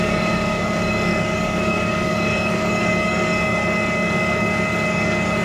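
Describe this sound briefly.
Motors and propellers of a small aircraft heard from on board in flight, running steadily with a constant high whine over a low hum.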